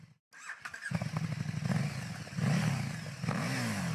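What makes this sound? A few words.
motorcycle engine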